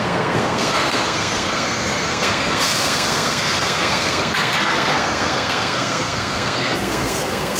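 Truck assembly plant floor noise: a steady mechanical din of line machinery, broken by a few short, sharp hisses and clanks.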